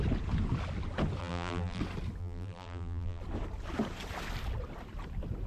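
Wind buffeting the microphone in a steady low rumble, with small waves slapping and splashing against a kayak's hull every second or so.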